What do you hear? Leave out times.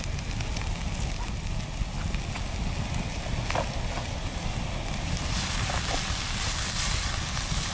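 Diced meat and vegetables sizzling in a frying pan over a campfire, with small crackles and pops from the fire.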